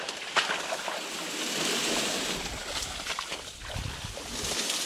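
Dense, dry cattail stalks rustling and swishing as they are pushed through on foot, with a few knocks and a low thump about four seconds in.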